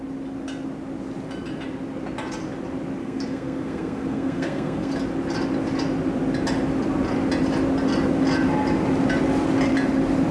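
Scattered light metallic clicks and clinks of a T-handle socket wrench working the exhaust nuts on a VW Type 4 engine, over a steady low hum that slowly grows louder.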